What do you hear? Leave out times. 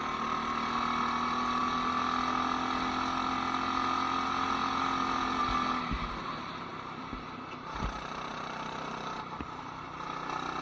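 Go-kart engine running continuously, its pitch rising and falling slowly as speed changes.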